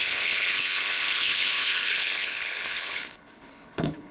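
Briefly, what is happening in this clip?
Electric T-blade hair trimmer running with a steady buzz as it is passed over arm hair, its blade still unsharpened and not catching the longer hairs.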